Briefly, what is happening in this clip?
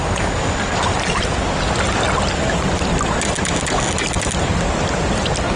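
Sneakers splashing and sloshing through shallow river water as she wades, in short irregular splashes with each step, over a steady background rush.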